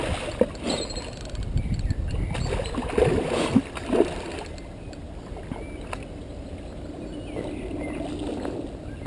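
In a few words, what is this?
fish splashing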